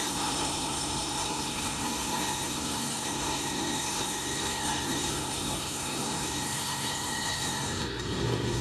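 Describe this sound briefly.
Router table running at high speed, a bearing-guided flush-trim bit cutting a rounded corner into a melamine-faced particleboard shelf.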